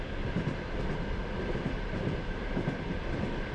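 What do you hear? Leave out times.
Suburban electric multiple-unit train running at speed, heard from inside the carriage.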